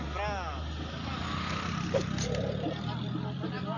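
A motor scooter's engine running close by as it rides through a crowd, a steady low hum under street noise, with men's voices calling out in the first second.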